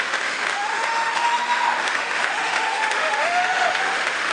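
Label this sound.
audience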